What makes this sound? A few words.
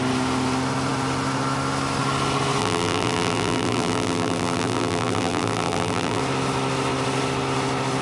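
snowmobile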